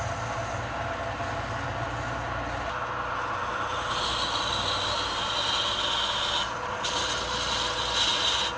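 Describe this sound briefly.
Wood lathe running steadily while the spinning wooden piece is worked by hand.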